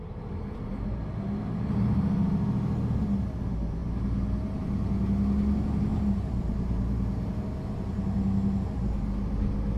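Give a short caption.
Inside a 2011 Solaris Urbino III 12 city bus under way: the diesel engine and drivetrain run with a steady low tone.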